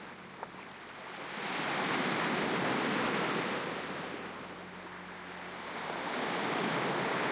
Ocean-waves-binaural-02
Ocean waves
OKM II binaural capsules
ZoomH5
Senheiser MKE600